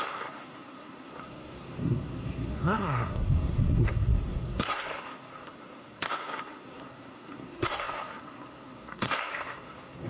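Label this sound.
pistol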